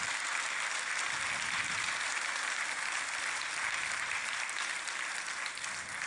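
Audience applauding: a steady wash of clapping from a full hall.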